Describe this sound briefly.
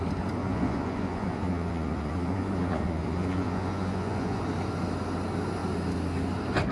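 Terex RH30F mining excavator's diesel engine running steadily under load while its Xcentric XR80 ripper breaks rock.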